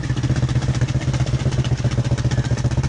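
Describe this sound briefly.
Side-by-side UTV engine running steadily at low revs.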